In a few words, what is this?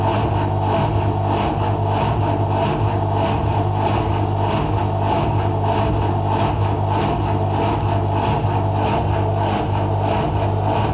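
drain pump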